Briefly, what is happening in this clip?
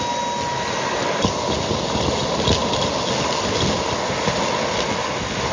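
Lu Blue Lu cordless stick vacuum running with its crevice tool in a pile of fluff, grass and wood debris.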